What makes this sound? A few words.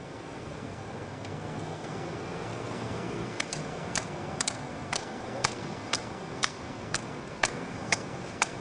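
clapping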